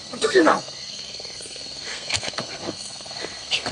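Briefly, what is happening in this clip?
Steady, high insect chirring over a faint woodland hush, broken by short voices.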